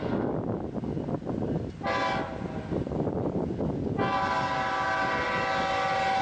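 BNSF diesel freight locomotive's multi-note air horn. One blast ends right at the start, a short blast comes about two seconds in, and a long blast is held from about two-thirds of the way through to the end, all over the low rumble of the passing train. This short-then-long close fits the standard grade-crossing warning pattern.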